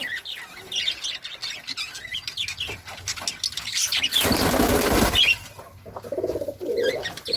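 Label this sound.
pigeon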